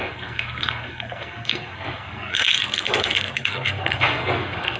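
Biting and chewing on a crispy fried snack on a skewer, heard close up: scattered faint clicks, then a dense run of crunching about two and a half seconds in, over a faint low hum.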